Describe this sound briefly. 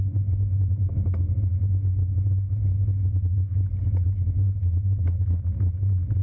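Steady low rumble and rush of road vibration and wind picked up by a bicycle's seat-post-mounted GoPro while riding on a wet street.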